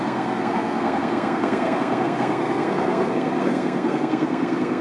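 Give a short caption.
Riverboat engine running steadily with an even, fast throb.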